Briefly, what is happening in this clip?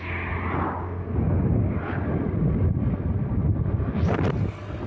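A moving scooter heard from on board: loud, steady rushing and buffeting of wind on the microphone over the engine running.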